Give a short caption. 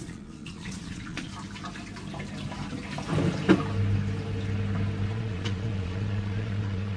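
Samsung top-load washing machine on a towels cycle, water running into the tub with a steady hum.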